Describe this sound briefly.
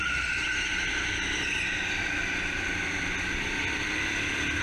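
Go-kart running at racing speed with a steady high whine.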